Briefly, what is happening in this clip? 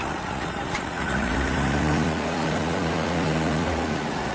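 Tractor diesel engine running steadily.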